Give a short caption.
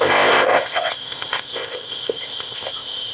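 Crickets or cicadas chirring steadily in a high, even drone, broken by a few short swishes and one sharp click.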